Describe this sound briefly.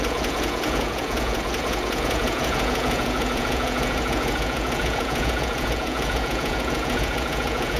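Panhard Dyna Z's air-cooled flat-twin engine idling steadily, fitted with a Colortune see-through spark plug so that the carburettor mixture can be set by the colour of the combustion flame.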